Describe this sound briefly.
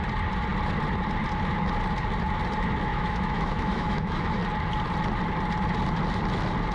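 Steady vehicle running noise: a low rumble with a constant mid-pitched whine, unchanging throughout.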